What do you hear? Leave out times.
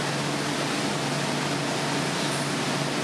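Steady roar and hum of a glassblowing studio's burners and blowers, such as the glory hole used to reheat the glass.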